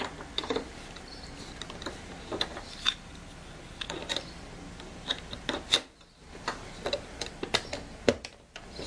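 Irregular plastic clicks and taps as the retaining clip and knob are worked onto the shaft of a GE top-load washer's control dial.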